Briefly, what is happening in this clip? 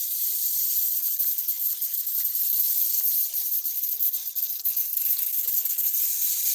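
Homemade pressure sprayer made from a plastic soda bottle spraying a continuous mist of water.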